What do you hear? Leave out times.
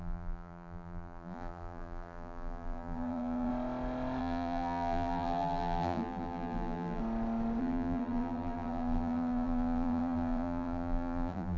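BMW M2 Competition's twin-turbo straight-six through a Remus race rear-section exhaust under way.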